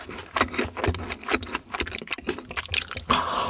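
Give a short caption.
Close-miked eating: crunching bites and chewing of fried chicken, some of it dipped in cheese sauce, with many small sharp crackles.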